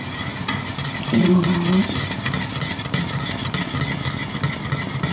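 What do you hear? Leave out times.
A spoon stirring and scraping through a pot of boiling pandan jelly mixture, with many small clicks against the metal pot over a steady hiss.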